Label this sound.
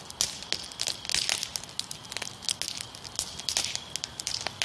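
crackling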